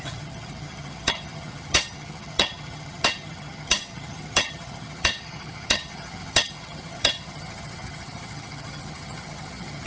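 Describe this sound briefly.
Hammer knocking on a freshly sand-cast metal pump impeller to clean off the moulding sand.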